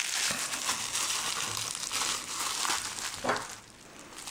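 Plastic bubble wrap crinkling and rustling as it is squeezed and handled, with a few sharper clicks in the second half.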